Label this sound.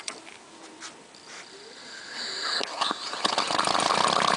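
air motor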